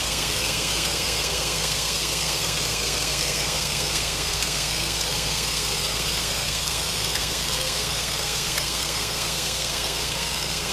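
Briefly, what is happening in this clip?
Mini combine harvester running steadily as it cuts and threshes wheat: a steady engine drone under a loud, even hiss.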